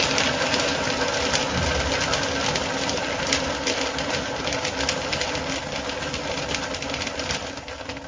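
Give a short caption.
A kids' scooter wheel spinning freely on its original, unreplaced ball bearings after a push by hand.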